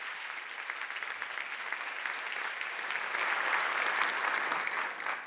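Audience applauding. The clapping swells about halfway through and dies away near the end.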